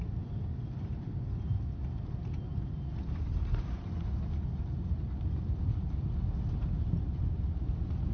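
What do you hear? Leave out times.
Airliner cabin noise during the landing roll.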